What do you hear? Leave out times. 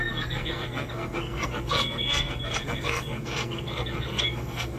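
Golden retriever panting softly, a quick, rhythmic huffing breath with her mouth open, over a steady low hum.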